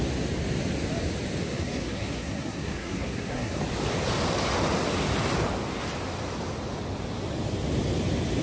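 Ocean surf: waves breaking and washing up the sand in a steady rush, swelling louder about four seconds in and again near the end.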